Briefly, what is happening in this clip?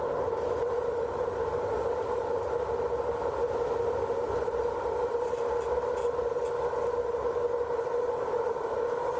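Airport metro express train running through a tunnel, heard from inside the driver's cab: a steady rumble with a low hum.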